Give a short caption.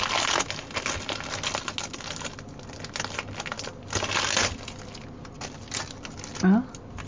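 Clear plastic packaging around a rolled diamond painting kit crinkling and rustling as hands struggle to open it.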